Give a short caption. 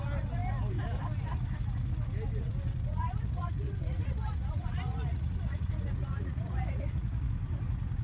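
An off-road vehicle's engine idling in a steady low rumble, with scattered voices talking faintly over it.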